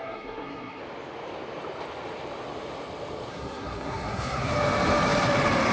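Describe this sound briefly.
An EF210 electric freight locomotive and its long train of container wagons passing through a station at speed.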